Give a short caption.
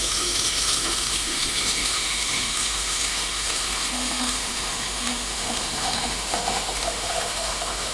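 Kitchen tap running steadily into a stainless steel saucepan, filling it with a couple of inches of water.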